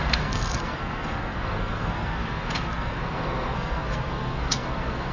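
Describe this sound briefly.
Steady low rumble of road traffic and wind on the microphone, with a few short clicks scattered through it.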